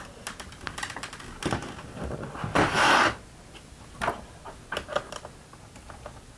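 Handling noise from a plastic laptop chassis: small clicks and taps as it is turned over, then a knock and a brief scrape a little over two and a half seconds in as it is laid face down on the desk, followed by a few light clicks.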